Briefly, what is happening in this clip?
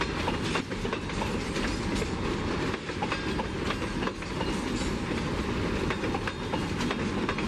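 Empty covered freight wagons rolling past, their wheels clattering steadily over the rail joints in a dense, continuous clicking.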